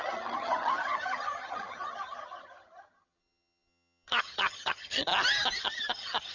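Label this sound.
laughter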